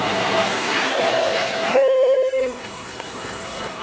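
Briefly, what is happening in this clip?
Subway train running past through an underground station, a steady rumble and rush of wheels on rail.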